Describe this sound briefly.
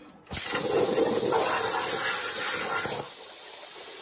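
CNC plasma torch cutting thin sheet metal over a water table.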